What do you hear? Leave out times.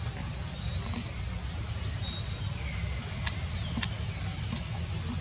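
A steady high-pitched insect drone, with scattered sharp clicks and a few short falling chirps over a low background rumble.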